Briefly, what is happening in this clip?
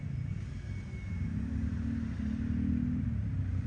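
Steady low rumble of road traffic, with the engines of passing vehicles swelling and fading a few times.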